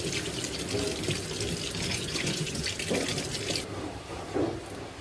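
Kitchen tap running, the stream splashing over a lychee held in the hand and into a stainless steel sink; the water cuts off abruptly about four seconds in.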